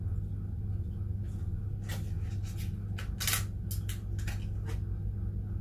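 A cream cheese tub handled and set on the table: several sharp crinkles and taps between about one and a half and four and a half seconds in, the loudest in the middle. A steady low hum runs underneath.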